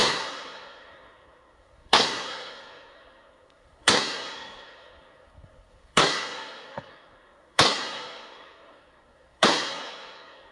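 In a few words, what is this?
rifle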